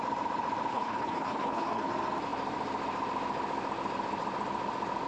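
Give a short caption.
Motor vehicle sounds in a run of short edited clips.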